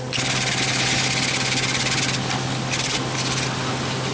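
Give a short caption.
Stiff plastic-bristled scrub brush scrubbing a metal breast drill part in a basin of soapy water, in spells of quick rubbing strokes with short pauses.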